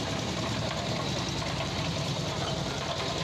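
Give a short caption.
Engine of a portable drum concrete mixer running steadily: a continuous low drone.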